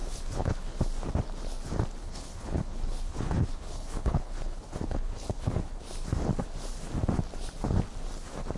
sonopoetic path, Maribor, Slovenia - walking poem
deep snow, walk, steps, sounds of winter clothes, spoken words